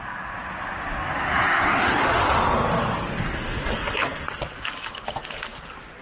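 A car passes by, its road noise swelling and fading over about two to three seconds. Scattered sharp clicks and rattles follow.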